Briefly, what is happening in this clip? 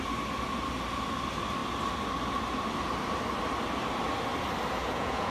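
Light-rail train moving along an underground station platform.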